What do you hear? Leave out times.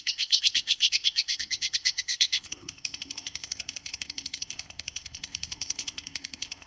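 Lovebird 'ngekek panjang'.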